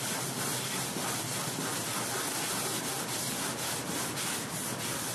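Drawing stick scrubbing over a large sheet of drawing paper on an easel in quick, repeated strokes: faint, dry rubbing as the head of a figure is sketched in.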